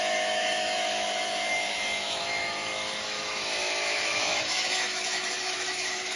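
Reignmac RMS400 multi-rip saw running steadily, a continuous machine drone with a whine that drops away about four and a half seconds in as boards are fed into it.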